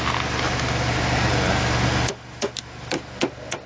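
A rushing noise with a low hum grows louder, then cuts off suddenly a little past two seconds in. A quick series of about five sharp hammer strikes follows, roughly three a second: a hammer chipping caked ice off a truck's door and sill.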